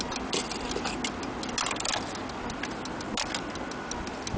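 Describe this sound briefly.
Vintage French brass cage clock movement ticking steadily, with louder, irregular sharp metallic clinks and knocks from the brass case and parts being handled and set down.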